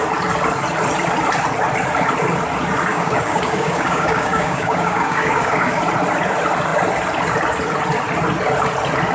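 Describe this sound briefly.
Shallow mountain stream running over rocks and small cascades: a steady rush and splash of flowing water.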